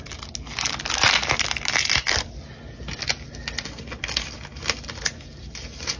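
Paper and plastic packaging crinkling and rustling as an instruction sheet and plastic sticker sleeves are handled in gloved hands, loudest for about a second and a half from around a second in, then a few lighter crackles.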